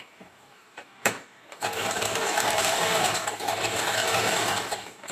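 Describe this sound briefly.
Domestic electric sewing machine stitching along a marked line in three short runs, stopping between them while the fabric is turned. A sharp click comes just before each run.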